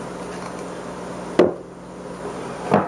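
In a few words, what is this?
knock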